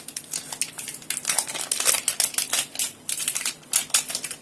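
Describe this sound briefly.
Plastic Oreo biscuit wrapper crinkling and crackling as it is peeled off a frozen ice-cream bar, in irregular runs of crackles.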